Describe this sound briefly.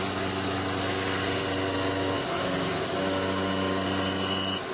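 DMU 40 monoBLOCK five-axis machining center face milling a ship propeller blade with a 40 mm face mill at 1,400 rpm. A steady-pitched hum of the cutter in the metal.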